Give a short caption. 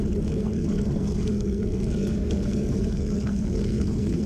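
Steady wind rumble on the microphone of a camera moving at about 12 mph along a gravel trail, mixed with tyre noise and faint scattered crackles of gravel.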